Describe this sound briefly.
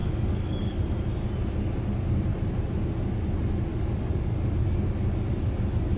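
Steady low engine rumble from the passenger ship MV St. Pope John Paul II as it gets under way and pulls away from the pier.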